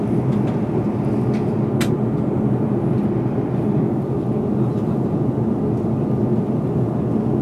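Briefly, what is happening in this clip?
Steady airliner cabin noise in flight: engine and airflow noise, a low even rush, with a few faint clicks.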